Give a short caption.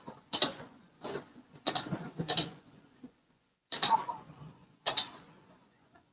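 Computer mouse button clicks, about seven in a loose irregular series, each a quick press-and-release, faint, while connection lines are drawn in software.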